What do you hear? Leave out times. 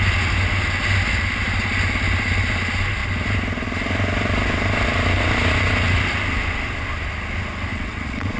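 2012 BMW G650GS Sertao's single-cylinder engine running under way on a dirt road, with a steady low rumble of wind and road noise.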